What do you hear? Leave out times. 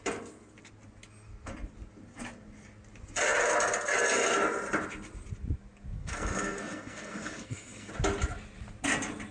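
Metal scraping and clanking as a thin metal rod is dragged and knocked against a stainless steel barbecue grill.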